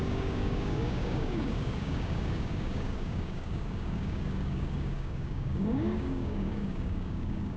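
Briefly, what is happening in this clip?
A 2015 Ford Mustang GT's 5.0-litre V8 with long-tube headers, heard from inside the cabin, pulling through the gears of its six-speed manual.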